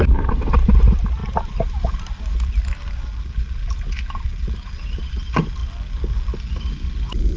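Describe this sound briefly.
Lake water heard through a camera held underwater: a muffled, steady low rumble of water moving past the camera, with many scattered sharp clicks and bubbling.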